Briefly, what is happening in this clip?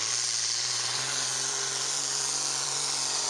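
John Deere hot farm class pulling tractor's turbocharged diesel engine running loud and steady at full throttle, under load while dragging the pulling sled.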